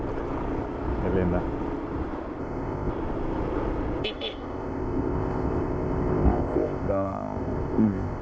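Bajaj Pulsar 150 single-cylinder motorcycle running at road speed with wind rush on the microphone; about halfway through, a vehicle horn gives two short toots.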